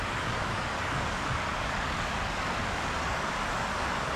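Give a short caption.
Many vertical water jets of a large park fountain splashing down into a shallow basin: a steady rushing hiss that grows gradually louder as the fountain gets closer.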